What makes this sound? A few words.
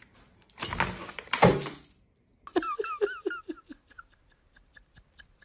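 laughter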